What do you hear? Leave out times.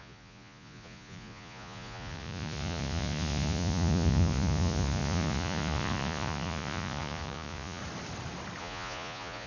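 Ocean surf.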